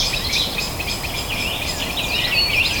Exeter, UK - Hill Crest Devon Wildland rewilding site
This recording was made using a Zoom H4N. The recorder was positioned on the path at the top of the valley of one of the core rewilding sites of Devon Wildland. This recording is part of a series of recordings that will be taken across the landscape, Devon Wildland, to highlight the soundscape that wildlife experience and highlight any potential soundscape barriers that may effect connectivity for wildlife.